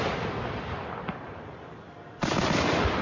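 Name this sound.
fireworks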